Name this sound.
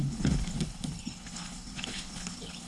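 trolling motor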